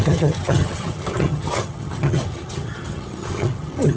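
A dog making several short sounds, most within the first two seconds or so and a fainter one near the end.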